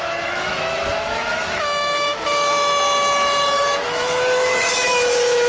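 Formula One cars' 2.4-litre V8 engines running at high revs as they pass through a corner, their pitch sliding and jumping with each gear change. A hiss of tyre spray off the wet track builds as one car comes by close near the end.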